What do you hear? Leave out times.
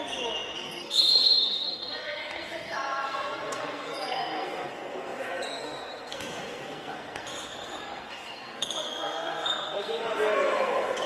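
Handball game in a sports hall: the ball bouncing on the floor amid high-pitched shouts and calls from young players and onlookers, echoing in the hall.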